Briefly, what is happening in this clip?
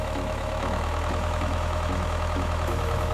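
Engine idling steadily, a low, even drone with no revving.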